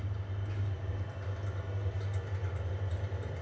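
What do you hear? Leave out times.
Sigma Silver 120 spiral dough mixer running empty at high speed, its motors turning the bowl and spiral hook with a steady low hum.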